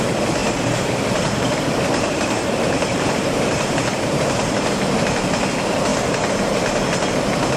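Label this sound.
freight train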